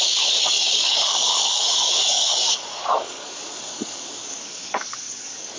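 Airbrush hissing as it sprays paint onto canvas, loud for about three seconds and then softer and steady, with a few faint clicks.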